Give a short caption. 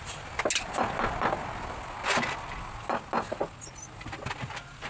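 Claw hammer striking nails into a solid hardwood panel.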